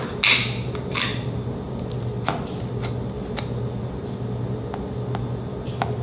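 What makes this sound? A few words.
plastic container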